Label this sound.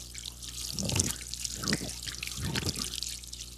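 crackling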